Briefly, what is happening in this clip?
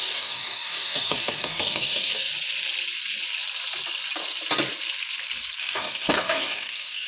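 Chopped tomatoes sizzling in hot oil on browned onions in a nonstick kadai as they are stirred in with a spatula.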